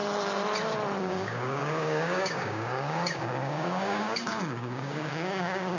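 Rally car's engine at high revs as it slides on an ice track. The pitch climbs and then falls back sharply several times as the throttle is worked through the slide.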